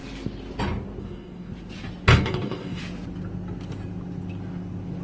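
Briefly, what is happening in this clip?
Stainless-steel pot and a foil-covered metal baking mould knocking and clinking as they are handled and set down on a gas hob and counter: a few separate knocks.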